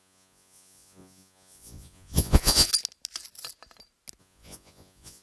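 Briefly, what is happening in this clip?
A cordless drill/driver and a chassis plate being set down on a workbench mat.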